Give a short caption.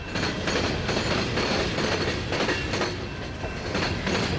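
Empty steel coal hopper cars of a long freight train rolling past, their wheels clattering over the rail joints.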